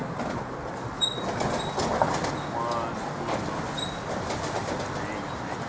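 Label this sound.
SUV engine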